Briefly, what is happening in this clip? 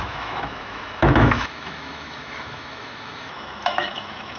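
Water poured from a large plastic water bottle into a small plastic spray bottle, with scattered knocks and clicks of plastic bottles and caps being handled and set down.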